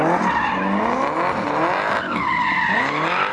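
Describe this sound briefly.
A car being drifted: engine revving up and down.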